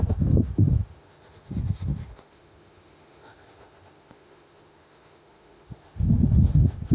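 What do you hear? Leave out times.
Pencil rubbing back and forth on notebook paper while shading in a drawing. There are three bursts of scratchy rubbing.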